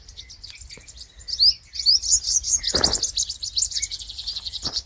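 Small birds chirping. A quick, busy run of short high chirps picks up about one and a half seconds in and carries on to the end.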